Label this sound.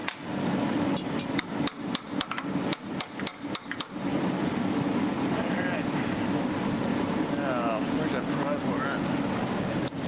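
hammer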